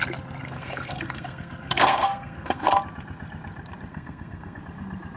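Shallow water splashing and dripping as gloved hands scoop snails and mud up from the bottom. Two louder splashes come about one and a half and two and a half seconds in.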